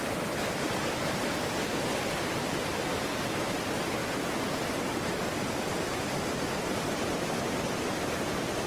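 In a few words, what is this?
waterfall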